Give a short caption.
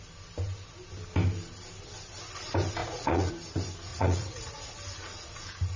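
Wooden rolling pin rolling out paratha dough on a round rolling board, with a series of irregular knocks as the pin is set down and shifted on the board.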